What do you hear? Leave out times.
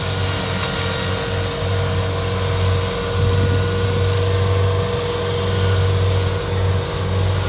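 Kubota DC-68G rice combine harvester's diesel engine running steadily while harvesting rice: a continuous low drone with steady higher hums over it.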